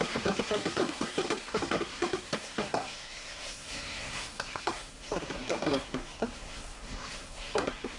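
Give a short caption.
Noodles and cabbage stir-frying in a wok: a steady sizzle under repeated scrapes and clinks of a metal spoon against the wok as the food is tossed.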